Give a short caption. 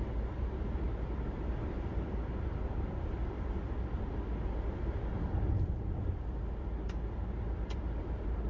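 Car cruising at highway speed: a steady rumble of tyre and road noise with engine hum.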